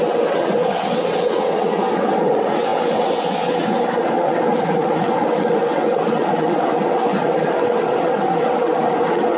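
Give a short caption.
Electric centrifugal blower running steadily with a constant hum, blowing shredded polystyrene foam beads through a flexible hose. A high hiss swells and fades several times over the drone.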